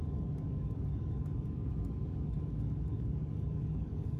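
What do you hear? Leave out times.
Steady cabin noise of a turboprop airliner in flight: an even, loud low rumble of engines and airflow with a thin steady tone above it.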